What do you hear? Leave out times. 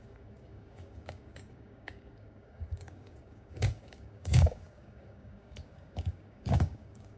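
Deba knife cutting down through a black sea bream's head, splitting the upper jaw: a series of sharp crunches and cracks as the blade goes through bone.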